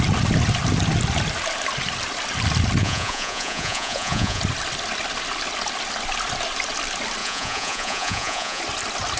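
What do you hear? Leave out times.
Shallow river running and trickling over rocks, a steady hiss of water.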